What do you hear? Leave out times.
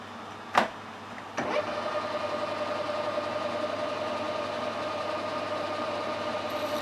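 Metal lathe: a few sharp knocks and clicks over a steady low hum while the chuck is stopped.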